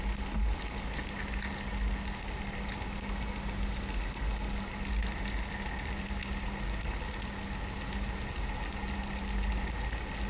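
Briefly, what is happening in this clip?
Underwater ambience over a rocky reef: a steady low rumble and faint hum with scattered sharp clicks and crackling throughout.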